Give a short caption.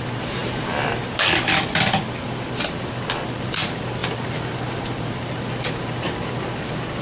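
Strips of tape being handled and pressed by hand across a ceramic statue's glued arm joint to hold it tight while the epoxy sets: faint rubbing and small clicks.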